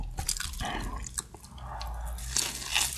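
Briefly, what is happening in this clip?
Close-miked eating of Buldak spicy stir-fried instant noodles.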